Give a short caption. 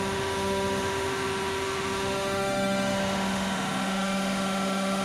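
Large-scale radio-controlled Vario Schweizer model helicopter flying.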